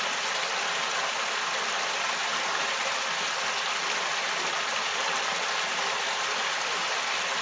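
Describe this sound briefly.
Water rushing steadily out of the perforated inlet pipe of a homemade fleece (Vlies) filter and splashing onto the filter fleece and the water pooled below it, with the pump running.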